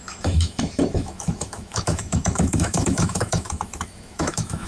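Typing on a computer keyboard: a quick, irregular run of key clicks, a short pause near the end, then a few more keystrokes.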